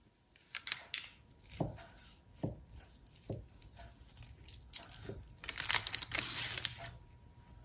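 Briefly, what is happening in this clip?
Chef's knife cutting down through a baked blueberry almond cake: a few short crackles as the blade breaks the crisp top.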